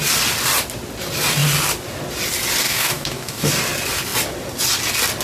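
A hard-bristle hairbrush is pulled up through thick natural hair in repeated, uneven swishing strokes, about one every half second to a second.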